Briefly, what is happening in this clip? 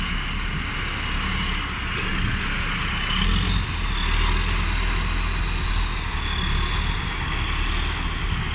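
Large four-wheel-drive tractor's Weichai diesel engine running steadily under load as the tractor climbs a ramp.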